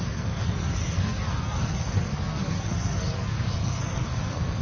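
Steady chorus of insects: a high buzz that swells and fades about once a second, over a low, even background rumble.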